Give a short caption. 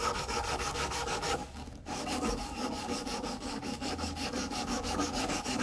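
A strip of 120-grit sandpaper pulled rapidly back and forth around a hand-carved wooden jerkbait body clamped in a vise, smoothing the carved wood.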